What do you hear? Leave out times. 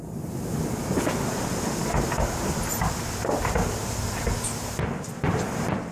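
Aerial fireworks bursting.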